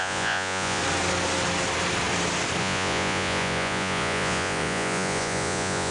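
Antique fire engines driving past at parade pace, their engines running steadily under a constant hiss of tyres on the wet road.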